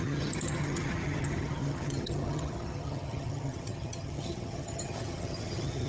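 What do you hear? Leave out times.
A low, steady rumble with a few light clicks and clinks as fishing rods and reels are handled and set in bank rod holders.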